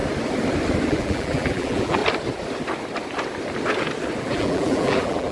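Surf breaking and washing over a pebble beach, with wind buffeting the microphone in a heavy rumble. Several short clatters stand out from the wash.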